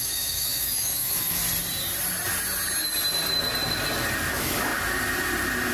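Metal lathe running steadily, its chuck spinning a meat grinder's threaded ring while the threading tool works the thread.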